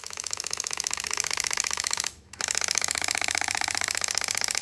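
Canon G7X compact camera's lens motor grinding with a rapid, drilling-like clicking as it tries to move a jammed lens. The lens broke and stuck when the camera fell. It comes in two bursts with a brief break just after two seconds.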